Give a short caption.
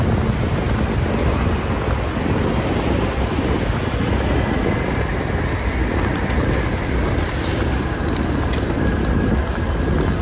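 Steady city street ambience: a low, even rumble of traffic with wind buffeting the microphone.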